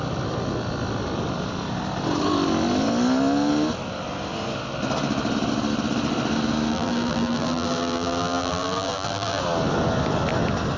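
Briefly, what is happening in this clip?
Dirt bike engine running under way on a trail ride, its pitch climbing in rising revs several times as the rider accelerates and shifts, with a dense steady rush underneath.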